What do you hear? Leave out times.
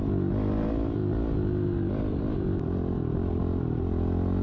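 Kawasaki KLX110L pit bike's small four-stroke single-cylinder engine running under way, its revs rising and falling as it is ridden.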